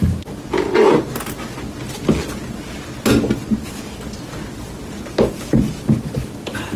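Boots being handled and set down on a shoe rack: a few separate knocks and scuffs, the sharpest a little over three seconds in, with a scuff about a second in and three lighter knocks later on.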